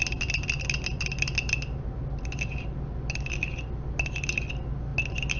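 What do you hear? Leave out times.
Long nail-ring tips tapping on a ceramic mug, each tap giving a short, high ring.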